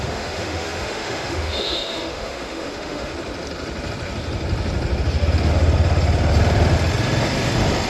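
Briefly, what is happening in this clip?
Bajaj Pulsar 220F's single-cylinder engine running as the motorcycle rides slowly through street traffic, smooth on its newly changed clutch assembly.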